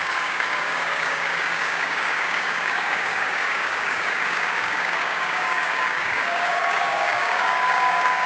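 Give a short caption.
Audience applauding, with scattered cheers and whoops over the clapping.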